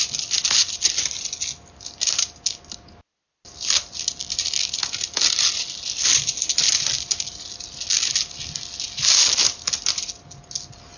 Sound effects > Objects / House appliances
A string of manipulated beads. This sound can be used to recite the rosary or even to go to market, gently waving a bag of beads. * No background noise. * No reverb nor echo. * Clean sound, close range. Recorded with Iphone or Thomann micro t.bone SC 420.